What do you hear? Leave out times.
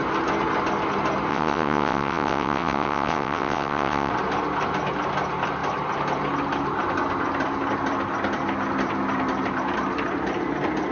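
Witte Engine Works 10 HP stationary engine running with a steady rhythmic clatter.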